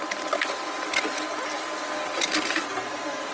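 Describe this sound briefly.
Scattered sharp taps and clicks as a long metal rule is handled and shifted into place on a sheet of foam, over a faint steady high hum.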